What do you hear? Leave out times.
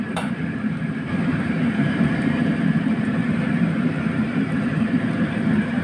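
Steady low roar of a commercial gas wok burner heating a carbon-steel wok of simmering chili sauce.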